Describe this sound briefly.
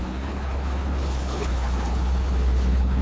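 A 4x4's engine running under load on snow.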